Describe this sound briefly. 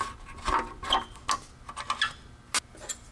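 Brass saw screws and nuts being worked out of a hand saw's wooden handle and set down on the bench: scattered small metallic clinks and clicks.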